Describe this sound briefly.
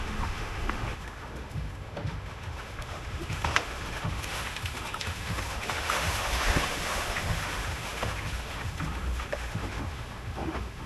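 Water lapping and trickling against a kayak hull, with small splashes and knocks, over a low rumble.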